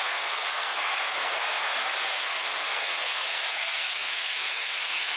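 A steady, even hiss with almost no low end and no distinct sounds in it, unchanging throughout.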